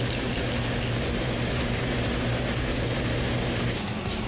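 A steady low mechanical hum with a rushing noise, which fades about four seconds in.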